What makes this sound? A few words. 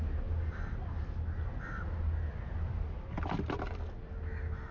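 crow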